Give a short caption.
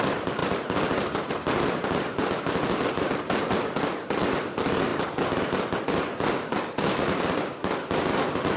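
Two Royal Fireworks Silver Willow cakes firing at once.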